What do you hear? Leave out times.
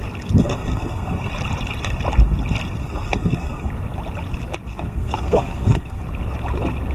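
Wind buffeting the microphone with a steady low rumble, while choppy lake water laps and splashes against a kayak's hull in short irregular slaps.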